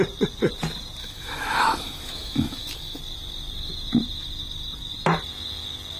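Steady high chirring of crickets in the night background, with a few short soft clicks and knocks scattered through. Near the end comes a quick cluster of sharp hits.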